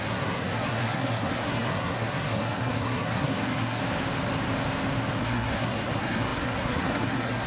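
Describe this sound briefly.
John Deere 8820 Titan II combine harvesting corn with its eight-row 843 corn head: the engine and threshing machinery run steadily with an even drone and a low hum.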